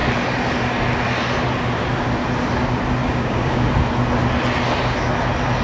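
Steady, distant engine drone with a constant low hum under an even hiss of background noise.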